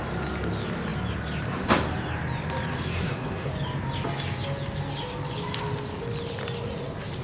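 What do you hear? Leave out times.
Birds chirping in short repeated calls.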